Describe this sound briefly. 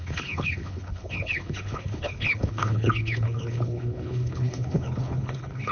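A flock of young chickens peeping and chirping, many short high calls overlapping without a break.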